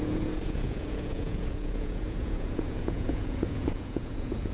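Aprilia RSV4 1100 Factory's V4 engine through a full titanium Akrapovic exhaust, under way with heavy wind rush on the microphone. The engine's steady note fades as the throttle closes, and in the second half the exhaust gives a quick string of off-throttle pops.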